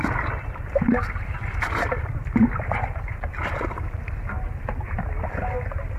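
Water (a urea fertiliser solution) being scooped with a mug from a metal pot and a plastic bucket and poured onto seedlings: sloshing and splashing over an outdoor background. A sharp knock comes about a second in, with a weaker one at about two and a half seconds.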